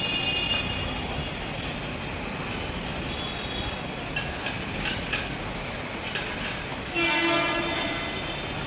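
Distant Mumbai suburban local train horns sounding over a steady low rumble of rail and city traffic, with short faint toots and one louder, fuller horn blast lasting under a second about seven seconds in.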